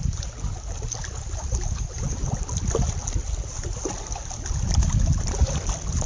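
Wind buffeting the microphone as a low rumble that grows louder about four and a half seconds in, over faint lapping of water at the shore.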